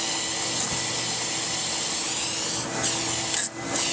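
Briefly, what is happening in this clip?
Vacuum cleaner running steadily through its hose and wand, a constant rush of air with a high steady whine and a lower hum.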